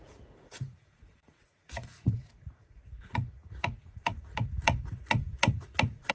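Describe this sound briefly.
Knife chopping on a wooden cutting board.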